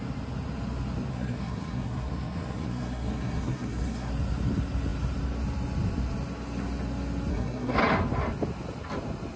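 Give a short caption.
Volvo EC210D excavator's 4.8-litre Volvo D5E diesel engine running steadily as the hydraulics raise and lower the boom and arm.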